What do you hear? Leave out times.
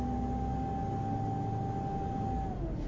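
Inside a Mercedes-Benz Conecto articulated city bus: a loud, steady howl from the engine's cooling fan over the running engine, a sign of the bus's cooling fault that kept the fan howling all day.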